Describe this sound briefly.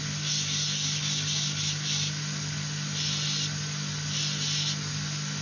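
Belt grinder's motor running with a steady hum while a steel hatchet head is pressed against the abrasive belt in four short bursts of grinding, the first the longest.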